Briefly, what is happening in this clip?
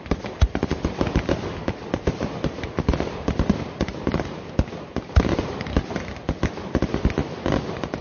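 Fireworks display.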